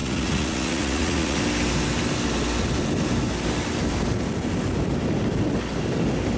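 Steady rush of wind and water on a sailboat under sail, with a low steady hum underneath.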